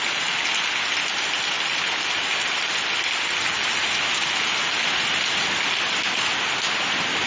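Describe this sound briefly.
Heavy rain pouring steadily onto a street, lawn and trees, an even, unbroken hiss.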